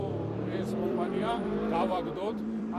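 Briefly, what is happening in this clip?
A man talking in Georgian, with a steady low hum underneath.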